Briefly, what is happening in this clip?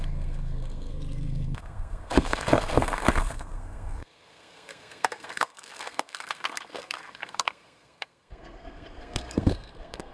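A car tyre rolling slowly over things and crushing them one after another, with a low rumble from the tyre and a loud run of crackling and breaking.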